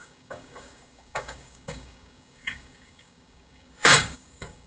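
Light clicks and knocks from a gloved hand handling a carbon pile battery load tester's knob and metal case, with one sharp, louder knock about four seconds in and two smaller ones after it. A faint steady hum runs underneath.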